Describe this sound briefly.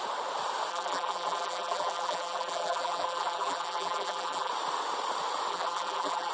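Steady, even whooshing noise of a womb-sound track for settling babies, with no heartbeat or other rhythm in it.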